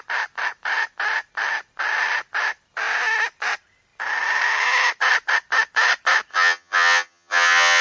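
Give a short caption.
Red junglefowl hen cackling.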